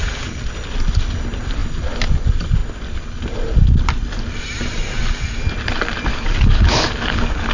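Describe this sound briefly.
Mountain bike riding over a dirt trail on knobby Michelin Wild Enduro tyres: a steady rush of tyre and wind noise with scattered low thumps from bumps in the trail.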